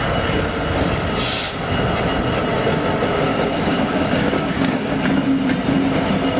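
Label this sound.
freight train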